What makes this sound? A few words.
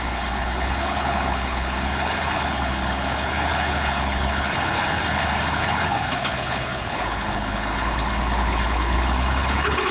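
truck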